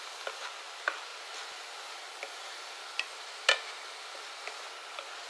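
Wooden spatula stirring button mushrooms and soya chunks in a nonstick pan, with irregular clicks and taps against the pan, the loudest about three and a half seconds in. Under the clicks is a steady sizzle of the food frying.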